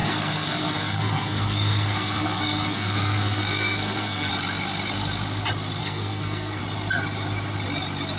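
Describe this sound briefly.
Swaraj 744 FE tractor's three-cylinder diesel engine working under load, pulling a loaded trailer through soft mud. It runs as a steady low engine note that swells and eases a few times.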